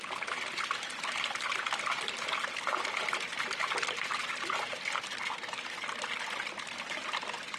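Water running from a small spout into a concrete trough, a steady trickling and splashing.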